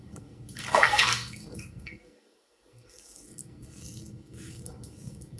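Single-edge safety razor strokes scraping through lathered stubble: one short, louder scratchy stroke about a second in, then only faint brief scrapes.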